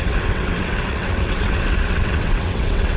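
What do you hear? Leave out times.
Wind buffeting the microphone of a camera carried aloft under a parasail: a steady low rumble, with a faint steady hum under it and a faint higher whistle that comes and goes several times. A few light clicks stand out here and there.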